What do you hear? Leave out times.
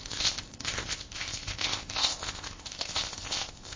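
Foil trading-card pack wrappers crinkling and tearing as they are pulled open by hand, in repeated bursts of crackling.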